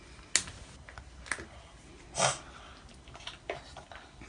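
Light plastic clicks and taps from a two-piece Play-Doh mould being handled and pulled open: a sharp click about half a second in, another about a second later, a short rustle near the middle, then a few faint ticks.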